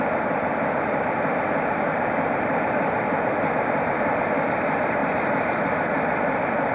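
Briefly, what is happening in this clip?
Diesel locomotive engine idling steadily, an even running sound with no change in pitch or level.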